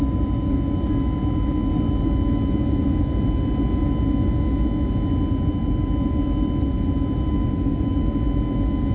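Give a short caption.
Airbus A321neo's CFM LEAP-1A turbofan engines running at climb power after takeoff, heard inside the cabin as a loud, steady roar with a steady high whine above it.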